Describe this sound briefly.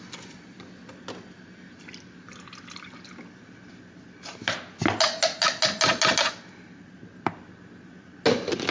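NutriBullet blender blending berries in several short pulses.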